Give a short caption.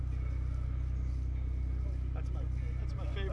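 A boat's engine running steadily, a continuous low drone under the cockpit, with faint voices now and then.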